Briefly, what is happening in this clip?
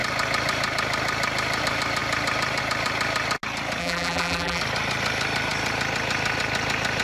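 Renault Kangoo 1.5 dCi four-cylinder diesel engine running with a steady, rapid knocking heard close over the injectors, a noise the title puts down to a blown engine.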